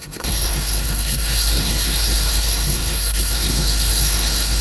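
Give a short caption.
Bowl gouge cutting the outside of a wooden bowl spinning on a Laguna 1836 wood lathe, with the lathe running underneath. A bowl steady is fitted against the bowl to damp the chatter from a slightly warped spindle. The cutting comes in several short stretches that start and stop abruptly, and a thin high whine runs through the later ones.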